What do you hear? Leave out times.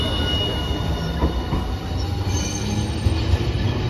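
Hiroden Green Mover LEX low-floor tram passing close on curved track.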